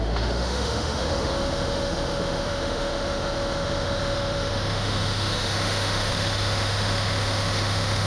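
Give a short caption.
Bobcat skid-steer's diesel engine running while its front-mounted trunk shaker vibrates a young olive tree in two spells.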